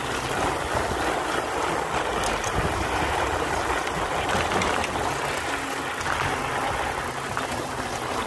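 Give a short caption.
Bicycle rolling along a wooden dock: a steady rumble of tyres on the planks, with a few sharp clacks as the wheels cross board joints.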